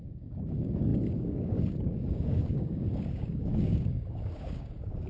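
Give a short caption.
Creek water splashing and sloshing around a steelhead held in the shallow current, with wind buffeting the action-camera microphone.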